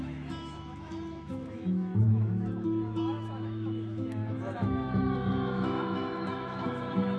ambience at the opening of the exhibition THE TIME OF DISTANCE at Field gallery, a band played outside on the balkony, soccer training at the other side of the fence.